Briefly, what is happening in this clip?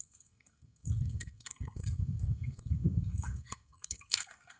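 Wet fishing net being hauled in by hand over a wooden boat's gunwale and a fish worked free of the mesh.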